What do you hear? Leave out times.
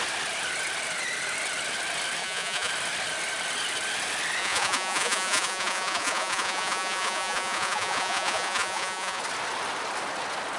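Polini Thor 250 single-cylinder two-stroke engine running under power and driving the trike's pusher propeller, buried in a steady rush of wind on the microphone.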